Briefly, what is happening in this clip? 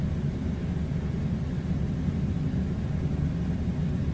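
Steady, loud low-pitched rumble with a faint hum in it, never changing.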